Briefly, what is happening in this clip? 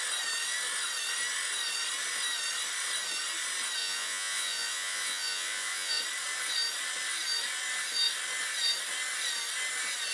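Electric motor of an RC tipper truck's tipping mechanism whining steadily as it turns a threaded spindle and linkage that raise the tipper body.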